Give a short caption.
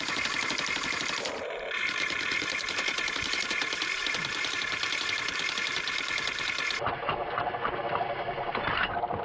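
Radio-controlled Huina 1593 excavator working with its breaker hammer: a fast, steady mechanical rattle with a motor whine, typical of the hammer pounding rock.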